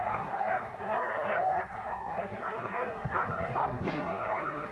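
A pack of sled dogs barking and yelping, many voices overlapping without a break.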